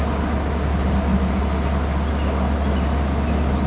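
Steady low hum with a layer of hiss, the constant background noise of an outdoor wildlife nest camera's microphone.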